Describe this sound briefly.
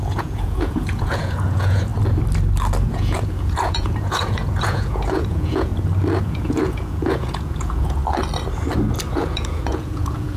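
Two people eating noodles close to the microphone: chewing and slurping, with frequent short clicks of chopsticks against plates throughout.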